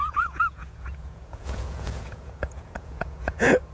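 A man laughing, a few short rising-and-falling notes in the first moment, then a low steady rumble with a short breathy burst near the end.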